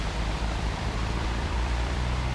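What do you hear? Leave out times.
A 4x4's engine running steadily under load as it pushes a bow wave through deep flood water, over a constant rush of churning water.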